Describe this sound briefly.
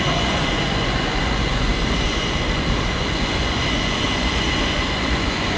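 Parking garage ambience.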